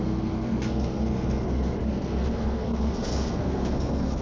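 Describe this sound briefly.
Mercedes-Benz O 530 G Citaro articulated bus heard from inside the passenger cabin while driving: steady engine running with rattles from the interior fittings.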